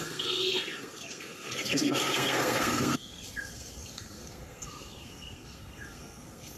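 A chicken clucking and calling, loudest about one and a half seconds in, then cutting off suddenly; only faint outdoor ambience follows.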